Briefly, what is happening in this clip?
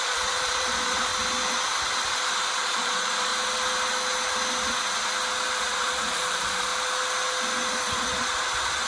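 CNC router spindle running with a steady high whine while a 1/4-inch V-bit engraves lettering into aluminium sheet, over a constant hiss of cutting.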